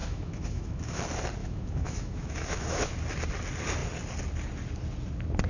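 Plastic wrap crinkling and rustling as it is peeled off a disc of chilled pie dough: soft, irregular crackling, with one sharp tick near the end.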